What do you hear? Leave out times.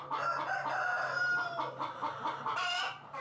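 Chickens cackling loudly and rapidly almost without pause, with a rooster crowing several times over it. The agitated clucking comes from hens disturbed in the room they have been using as a coop.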